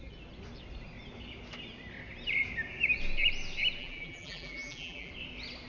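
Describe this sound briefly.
Small songbird chirping in three bursts of quick rising and falling notes over a faint hiss.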